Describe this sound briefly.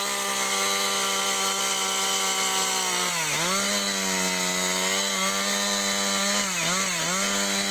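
Chainsaw running near full throttle while cutting through ice.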